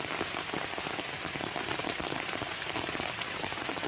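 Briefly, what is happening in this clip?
Steady heavy rain falling, a constant hiss dotted with many separate drop ticks.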